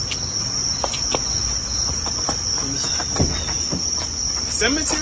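Crickets trilling steadily in a high, unbroken note over a low outdoor hum. A few faint taps, and near the end a brief voice.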